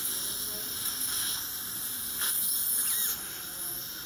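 Dental suction tube drawing air and fluid from the mouth: a steady hiss, with a louder slurp about two and a half seconds in and a short squeak.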